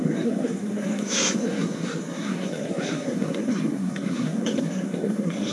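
Steady wind noise, with faint scattered rustles and clicks, one a little louder about a second in.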